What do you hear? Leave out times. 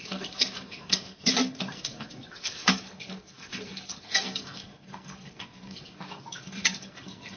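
Plastic clicks and knocks as flush-valve and float parts are handled and fitted inside a ceramic toilet cistern, scattered irregularly with a few louder knocks.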